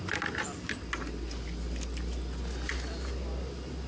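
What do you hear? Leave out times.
Light clicks and taps of a puppy's paws and claws on a hard clear plastic platform as it climbs on.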